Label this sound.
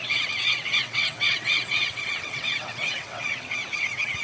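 animal calls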